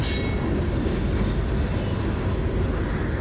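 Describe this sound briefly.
Freight locomotive air horn: a short blast.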